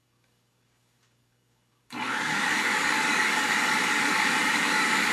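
Electric food processor switched on about one and a half seconds in, then running steadily, blending basil and garlic into pesto while oil is added.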